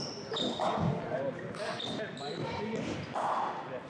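Cricket balls bouncing and knocking off bats in the indoor nets: a few sharp knocks, with short high squeaks and voices echoing in a large hall.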